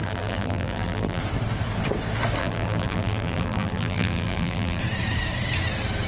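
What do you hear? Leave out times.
Battery-powered toy train running on plastic track, its small motor and wheels making a steady rattling whir with scattered sharp clicks.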